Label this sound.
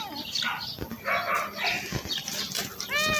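cat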